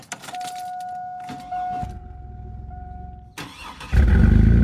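Keys clicking in the ignition and a steady tone. Then the 2003 Chevy S10 Xtreme's V6 cranks for about a second and a half, catches, and settles into a loud idle through a side-exit exhaust pipe with a large tip. The engine is already warm, not a cold start.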